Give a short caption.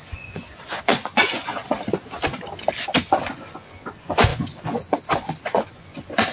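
Steady high-pitched drone of insects, with irregular sharp knocks and thuds as oil palm fruit bunches are speared with a pole and tossed onto a truck's load.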